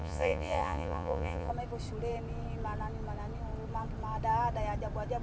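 A woman talking over the steady low rumble of a bus around her.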